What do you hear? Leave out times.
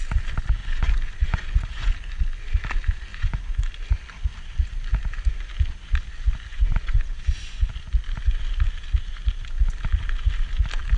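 Rigid 1990 Peugeot Hurricane mountain bike riding fast over a dirt and gravel trail: knobby Michelin Wildgripper tyres crunching and hissing on loose dirt, with the frame rattling and clicking and the jolts coming through as dense, irregular low thumps.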